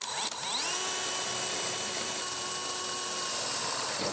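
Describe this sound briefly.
Cordless drill boring a hole through a wooden shed wall: a short blip of the trigger.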